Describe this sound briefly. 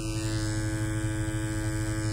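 Corded rotary permanent-makeup pen machine buzzing steadily as it shades an eyebrow.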